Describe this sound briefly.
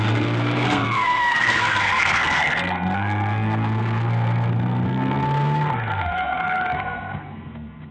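Drift car engines revving hard up and down, with tyres squealing through a slide, heard from inside the cabin.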